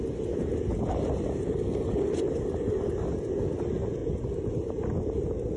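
Wind buffeting the microphone outdoors: a steady low rumble.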